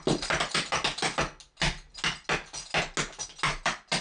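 Clogging shoe taps striking a wooden floor in a fast, even rhythm of about six taps a second: the steps, doubles, rocks and stamps of a clogging step routine. There is a short break about one and a half seconds in.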